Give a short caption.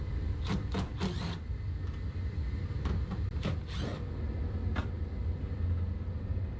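Cordless drill/driver backing screws out of a boiler's sheet-metal burner access panel.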